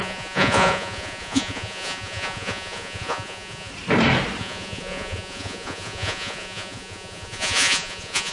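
Cast-iron doors of an AGA range cooker being opened and shut: a few separate metal clunks and knocks, the loudest about three and a half seconds in, with more near the end.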